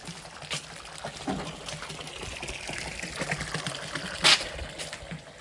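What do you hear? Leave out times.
Silence.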